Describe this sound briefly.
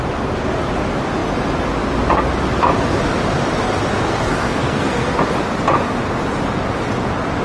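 Steady city street traffic noise.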